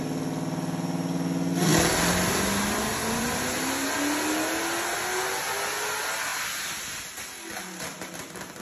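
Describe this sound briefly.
Dodge Challenger Hellcat's supercharged 6.2-litre Hemi V8, fitted with a 4.5-litre Whipple supercharger, running hard on a chassis dyno. Its pitch climbs and drops several times, broken by several sharp cracks.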